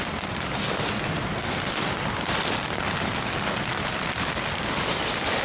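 Storm rain and wind on the fabric of a Primus Shelter dome tent: a steady crackly patter with many sharp taps, swelling in gusts about every two to three seconds.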